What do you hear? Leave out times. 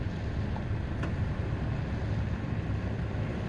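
Steady low engine rumble mixed with wind buffeting the microphone.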